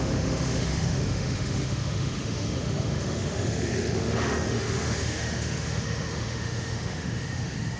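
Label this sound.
traffic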